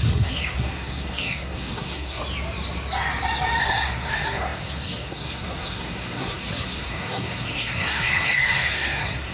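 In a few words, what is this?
rooster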